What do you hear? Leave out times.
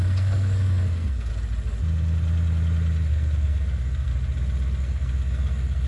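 Engine of a built first-generation Ford Bronco rock crawler running at low revs as it crawls up a tall rock ledge, a loud deep note that steps up and down in pitch as the throttle changes.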